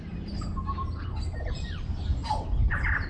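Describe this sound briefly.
Tui singing.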